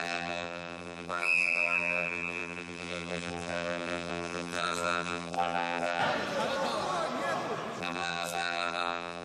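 Men shouting and calling out in a large sports hall, several voices overlapping, with one loud, high, held shout about one and a half seconds in.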